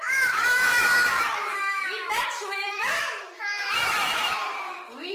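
Several young children's voices calling out at once, overlapping in eager answers.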